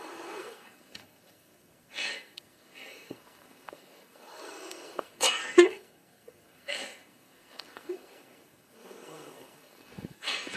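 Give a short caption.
Domestic cat hissing again and again in short bursts, angry at being woken from sleep.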